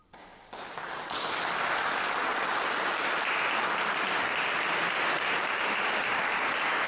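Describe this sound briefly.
Audience applauding.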